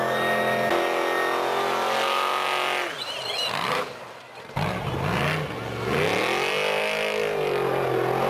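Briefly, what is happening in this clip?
Off-road desert race car's engine revving hard as it passes, its pitch rising and falling again and again.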